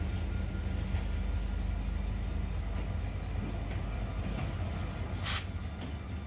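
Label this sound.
train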